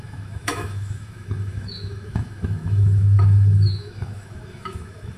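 A metal spoon stirring in a stainless steel saucepan, giving a few sharp clinks against the pan, over a low steady hum that swells for about a second midway. Three short, high, falling chirps are also heard.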